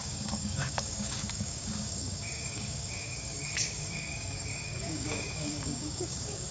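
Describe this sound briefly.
Insects droning steadily at a high pitch.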